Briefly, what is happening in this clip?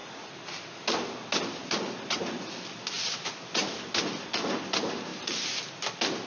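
Irregular knocks and clatter of kitchen work, like a knife or cleaver striking a cutting board over and over.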